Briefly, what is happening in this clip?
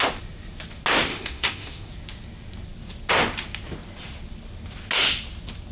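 An object repeatedly thrown against a charcoal-smudged paper surface.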